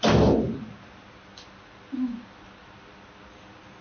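A single dull thump about a quarter second in, fading out within about a second, followed by a faint click and a brief faint low sound.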